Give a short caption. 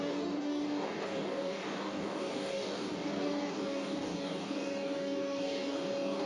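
Hitachi 850LC excavator's diesel engine and hydraulics running steadily, heard from inside the cab while the bucket works.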